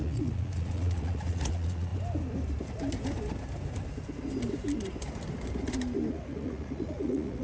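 Homing pigeons cooing over and over, low wavering calls. A low steady hum underneath stops about two and a half seconds in.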